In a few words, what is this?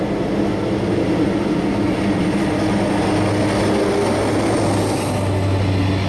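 freight train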